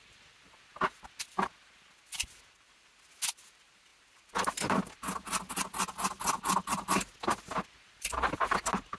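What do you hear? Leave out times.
Fabric scissors cutting through layered cotton, quiet.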